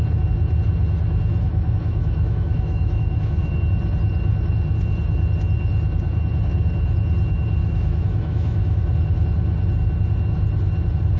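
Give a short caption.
EMD SD40-2 locomotive's 16-cylinder two-stroke diesel running with a steady, deep drone, heard from inside the cab with the train under way. A faint, thin, steady whine sits over the drone.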